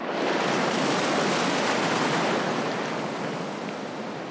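Ocean waves surging: a rush of surf that starts suddenly, holds strong for about two seconds, then slowly dies away.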